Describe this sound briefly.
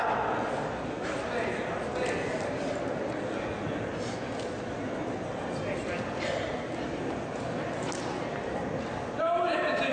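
Voices in a large gymnasium hall.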